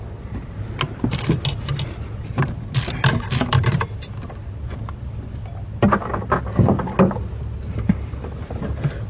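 Hand ratchet with a T30 Torx bit clicking in three short bursts as it backs out a bolt holding a coolant hose to the water pump, with metal tool clinks.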